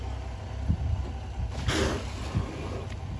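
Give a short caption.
Steady low wind rumble on the microphone over water moving around a boat's stern.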